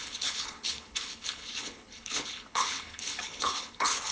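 Wooden spatula stirring dry-roasted chana dal and other lentils in a glass bowl: irregular clicks and rattles of the dry grains and the spatula against the glass.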